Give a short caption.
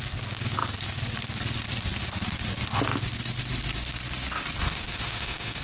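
Sliced onions and green chillies sizzling in hot oil in an aluminium pot, frying down to brown.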